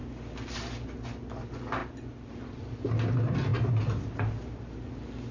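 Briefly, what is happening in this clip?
A glass jar set down on a paper-covered bench with a soft knock.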